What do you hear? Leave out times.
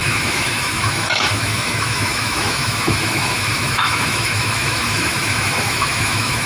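Shrimp simmering in white wine in a wide pan, a steady faint bubbling hiss, with a wooden spatula stirring and knocking against the pan now and then.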